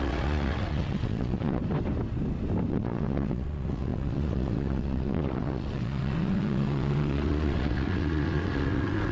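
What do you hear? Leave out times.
Motorcycle engine running on the road.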